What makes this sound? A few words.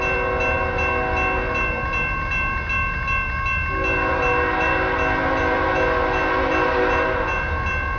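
train horn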